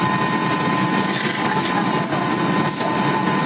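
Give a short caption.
Airliner cabin noise in flight: a steady rush of engine and air noise with a thin, steady whine running through it.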